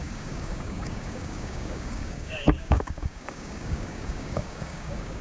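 Water sloshing around a GoPro held at and just under the surface, a muffled low rumble, with a couple of thumps a little past two seconds in.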